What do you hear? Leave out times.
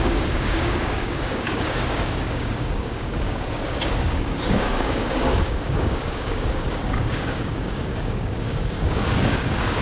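Wind buffeting the microphone aboard a tall ship at sea, a steady rushing noise heaviest in the low end.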